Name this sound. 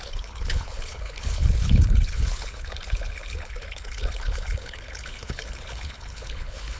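water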